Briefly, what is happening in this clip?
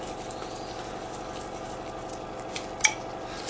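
Light metallic clicks and clatter of a spray gun and small hand tools being handled and set down on a workbench, over a steady faint hum.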